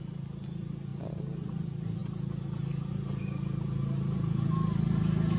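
A steady, low engine-like hum that slowly grows louder.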